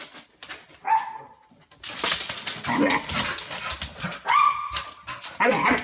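Pit bull barking in short bursts at a pumpkin it is scared of, the loudest bark about four and a half seconds in.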